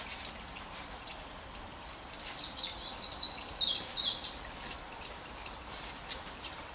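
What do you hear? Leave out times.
Engine oil draining from a 2008 Honda Civic into a drain pan.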